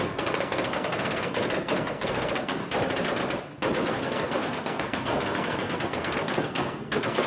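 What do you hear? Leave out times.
A long, rapid string of sharp pops and bangs, crackling almost without pause.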